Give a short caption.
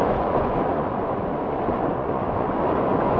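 Whitewater rapids rushing steadily around a kayak, heard up close on a muffled action-camera microphone as a deep, constant roar with little high hiss.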